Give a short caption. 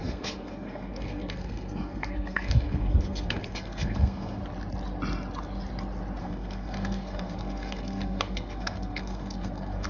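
Staffordshire bull terrier chewing a raw treat: irregular crunches and clicks of its teeth on the food.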